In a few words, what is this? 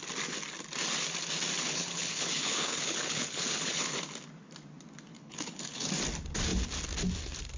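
plastic bag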